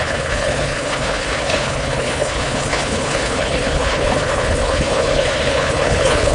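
Diesel-hydraulic LDH locomotive approaching at low speed with a passenger train, its engine running with a steady drone that grows slowly louder.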